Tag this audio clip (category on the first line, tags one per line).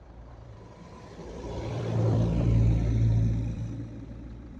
Sound effects > Vehicles
automobile
car
vehicle